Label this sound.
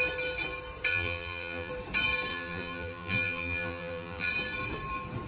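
locomotive bell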